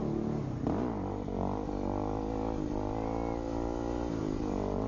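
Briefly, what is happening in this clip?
Yamaha WR250R supermoto's single-cylinder four-stroke engine running under the rider, revving up and falling back several times as the bike is ridden.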